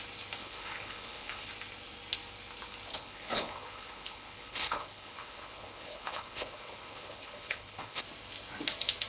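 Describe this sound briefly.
An egg frying in oil in a small cast-iron skillet.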